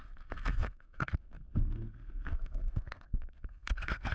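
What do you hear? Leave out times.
Mountain bike rolling along a dry dirt and gravel forest trail: tyres crunching and scraping on the ground, with irregular clatters and knocks from the bike over bumps.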